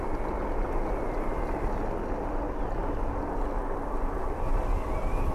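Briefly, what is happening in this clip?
Wind buffeting the microphone and tyre noise while riding an e-bike, a steady rumble with a faint steady whine under it.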